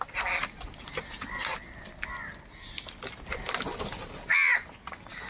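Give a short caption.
A flock of house crows feeding on the ground.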